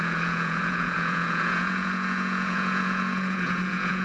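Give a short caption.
Aprilia RSV4's V4 engine pulling hard at high revs, mixed with heavy wind rush.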